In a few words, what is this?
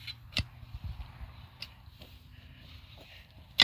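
stone knocking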